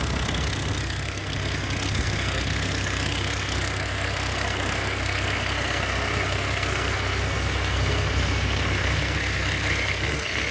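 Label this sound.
diesel engine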